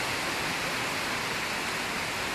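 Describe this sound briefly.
Heavy hailstorm: hailstones and rain pelting hard ground, a steady dense hiss.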